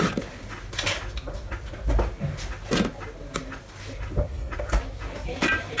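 Chopped leek pieces dropped by hand into a Thermomix's stainless-steel mixing bowl, giving soft, irregular taps and knocks as they land on the metal and on each other, about a dozen in all.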